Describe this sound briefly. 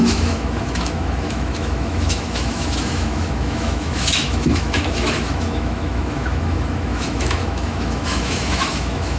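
A few sharp thumps over a low steady hum.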